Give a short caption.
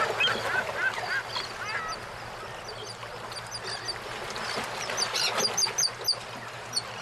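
Harbour water lapping and slapping against the hulls of moored fishing boats, swelling and fading in waves. Short bird calls break in several times.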